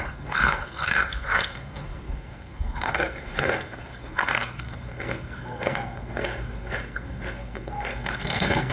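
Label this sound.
chewing chips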